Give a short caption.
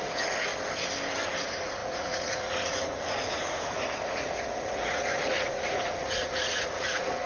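StarQ ST-25 2100-watt electric pressure washer running with a steady whine while its gun sprays a hissing jet of water over a muddy motorcycle. This is the plain-water rinse before soap.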